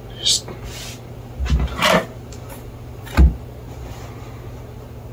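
A few brief handling noises of a quilt and ruler being positioned on a cutting mat: a short hiss, a couple of soft rustles, then one short knock about two-thirds of the way through, over a faint steady hum.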